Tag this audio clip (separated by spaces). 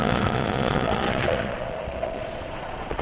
ambience background-sound